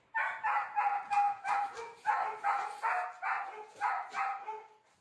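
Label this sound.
dog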